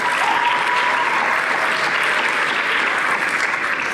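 Audience applauding steadily in a school gymnasium, with one held high note rising over the clapping in the first second or so.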